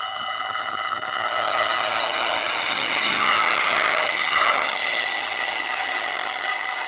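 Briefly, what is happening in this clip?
Level-crossing warning bells ringing steadily while an Arriva GTW diesel multiple unit passes over the crossing.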